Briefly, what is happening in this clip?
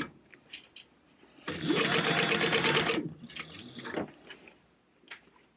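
Industrial sewing machine stitching through a thick stack of purse layers in three short runs, each one speeding up and slowing down with the rapid ticking of the needle strokes.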